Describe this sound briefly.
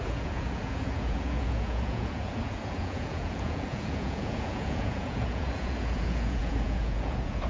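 City street traffic.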